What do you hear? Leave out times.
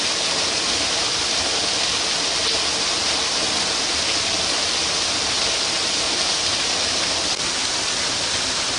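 Steady, even rushing noise like running or falling water, unchanging throughout.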